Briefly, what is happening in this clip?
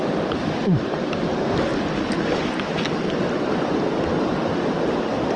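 Mountain stream running steadily over rocks.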